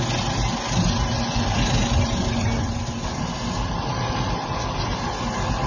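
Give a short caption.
Laser cutting machine running while it cuts a wood veneer panel: a steady mechanical hum with hiss.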